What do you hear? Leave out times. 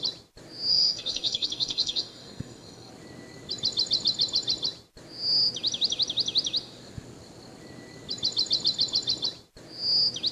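High bird-like chirping repeated very regularly.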